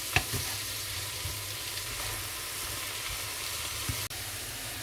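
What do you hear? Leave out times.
Bean sprouts and a minced pork and diced vegetable filling sizzling in a non-stick frying pan while a wooden spatula stirs them.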